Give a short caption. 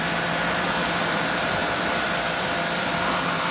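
Pressure washer running and spraying water onto plastic fan grilles, its motor humming steadily under the hiss of the jet.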